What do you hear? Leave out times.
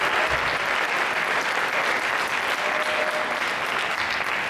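Audience applauding, with a few cheers.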